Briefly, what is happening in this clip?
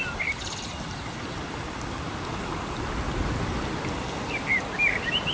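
Birds chirping in short, scattered bursts of calls over a steady background hiss.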